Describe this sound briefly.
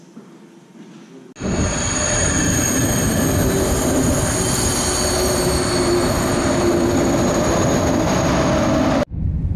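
A train running loud, with several high steady screeching tones from its wheels on the rails.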